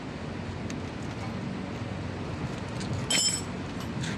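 A steel hand tool clinks once against metal with a short ring about three seconds in, over a steady low background rumble.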